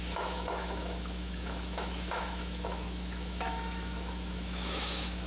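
Diced carrots, onions and garlic sizzling in butter and oil in a stainless steel stockpot, stirred with a wooden spoon that knocks lightly against the pot a few times.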